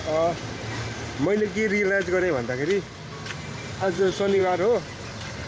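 A man talking to the camera in short phrases, over steady street traffic noise.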